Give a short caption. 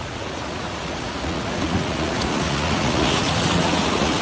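Ocean surf.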